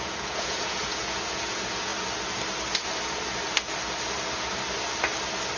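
Cabbage, carrots and maitake mushrooms sizzling steadily in a stainless steel pan, with a few sharp pops about two and a half, three and a half and five seconds in. A steady low hum sits underneath.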